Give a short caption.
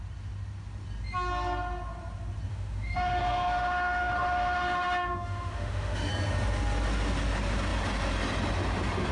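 Diesel locomotive air horns.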